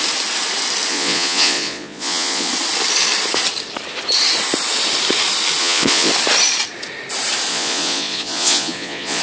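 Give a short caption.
Garden hose spray nozzle hissing as it sprays water, with a dozen or so short breaks where the spray stops for a moment. Two sharp clicks stand out.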